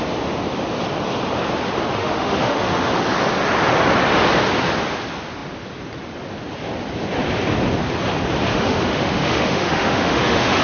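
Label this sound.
wind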